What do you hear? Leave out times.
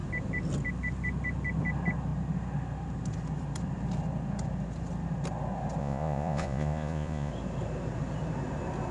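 Maruti Suzuki Baleno's engine running at low speed through a tight U-turn.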